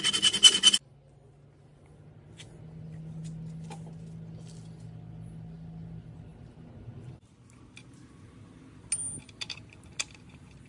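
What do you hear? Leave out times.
Hacksaw cutting into a steel bolt held in a bench vise, slotting its threads.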